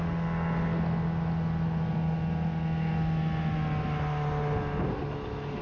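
Small boat's motor running steadily under way, a constant droning hum that eases off slightly about four and a half seconds in, with wind rumbling on the microphone.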